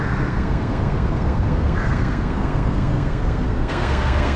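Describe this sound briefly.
A crow cawing repeatedly over the steady hum of city traffic.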